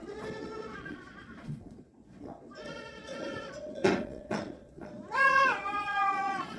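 Goats bleating: four drawn-out, wavering bleats, the loudest about five and a half seconds in, with a couple of short knocks between them.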